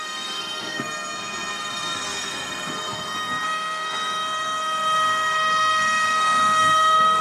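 A steady high-pitched whine with overtones, held without a break, over an uneven low rumble.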